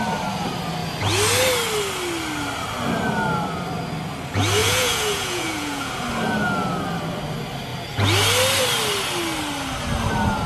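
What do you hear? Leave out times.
Electric balloon pump's motor running as it inflates a latex balloon.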